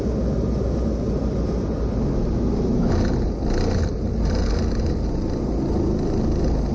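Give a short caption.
Diamond DA40 single-engine plane's engine and propeller at reduced power, a steady low drone heard in the cabin through the flare and landing roll.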